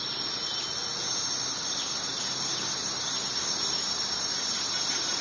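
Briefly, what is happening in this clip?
Tropical rainforest insect chorus: a steady, shrill, high drone.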